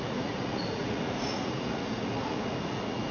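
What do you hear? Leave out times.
Steady machine-like background noise in a kitchen.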